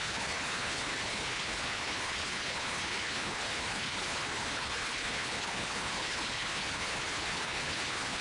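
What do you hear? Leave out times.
Launcher E-1 3D-printed, regeneratively cooled rocket engine firing steadily on a test stand: a loud, even, hissing rush that does not change in level.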